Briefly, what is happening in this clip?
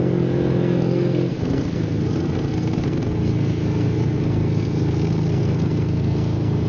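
Motor vehicle engine running steadily and close by.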